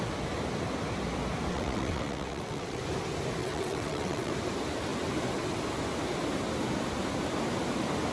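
Mountain stream rushing over boulders in whitewater rapids: a steady, even rush of water.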